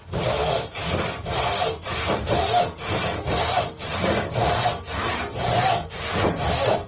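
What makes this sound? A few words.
hand saw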